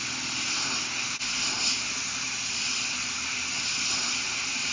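Airbrush spraying white paint at low air pressure: a steady hiss of compressed air through the nozzle.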